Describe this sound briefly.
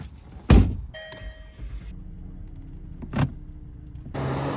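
Land Rover LR2 SUV engine idling with a low steady hum.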